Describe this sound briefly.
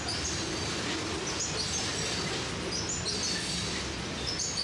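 Loaded tank cars of a freight train rolling past on steel rails: a steady rumble of wheels on track.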